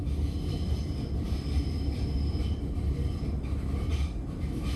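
Athens Metro Line 1 electric train running, heard from inside the car: a steady low rumble of wheels on the track with a high, thin whine that comes and goes above it.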